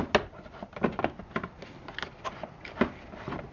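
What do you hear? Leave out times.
Plastic wheel-arch liner and front bumper trim of a BMW E46 being bent, pulled and pried with a screwdriver.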